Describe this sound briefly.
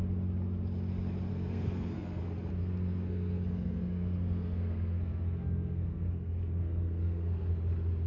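A boat's engine running at a steady drone.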